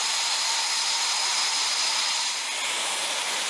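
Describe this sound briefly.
Steady hiss of jet turbines running on an airfield flightline, with a faint high whine held steady over it.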